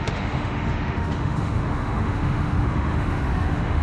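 Steady low rumble of a 2013 Audi S4's supercharged 3.0-litre V6 idling close by.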